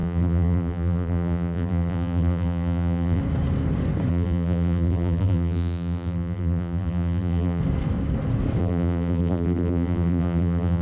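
Wind buffeting the microphone, with rolling noise from an e-bike moving along the road. About five and a half seconds in comes one short, high-pitched sound.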